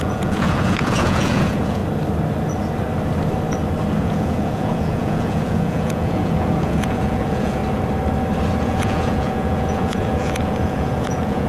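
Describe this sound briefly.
Inside a Scania L94UB city bus with a ZF automatic gearbox, under way: the engine and drivetrain drone steadily with road noise and scattered interior rattles.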